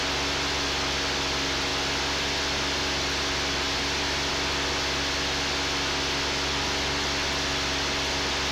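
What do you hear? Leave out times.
Verner JCV-360 fuel-injected two-cylinder four-stroke paramotor engine and propeller running loud and steady at mid throttle, about 4650 rpm.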